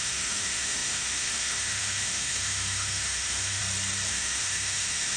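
A steady hiss over a low, even hum that runs without change.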